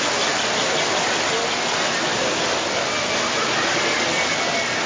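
Steady hubbub of a crowded hall mixed with the rolling clatter of American Flyer S gauge model trains running on the layout's track. A faint steady tone comes in about three seconds in.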